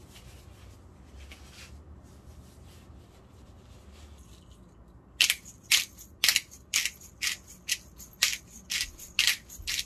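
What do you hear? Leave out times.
Hand-twisted pepper grinder grinding peppercorns into a small dish.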